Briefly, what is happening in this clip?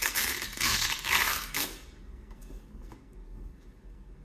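Thin clear plastic face-shield visor and cloth mask crinkling as they are handled.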